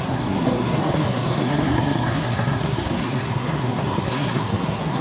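Steady low rumble of outdoor background noise, with a few faint short high tones about two seconds in.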